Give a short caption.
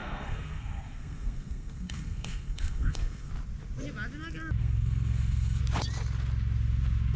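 A driver striking a golf ball off the tee.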